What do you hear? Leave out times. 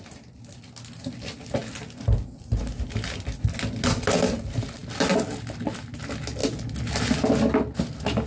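Parcel packaging being torn open and handled: a cardboard box and plastic wrapping rip, crinkle and crackle in irregular spells.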